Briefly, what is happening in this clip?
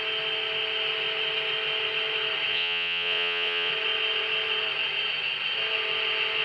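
Diesel locomotive horn from a model locomotive's QSI sound decoder, blowing the grade-crossing signal: two long blasts, a short one and a long one. A steady mechanical running noise continues underneath.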